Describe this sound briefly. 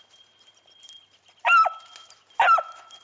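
Beagle hounds baying on a rabbit's trail: about twenty short, loud barks, many in quick runs.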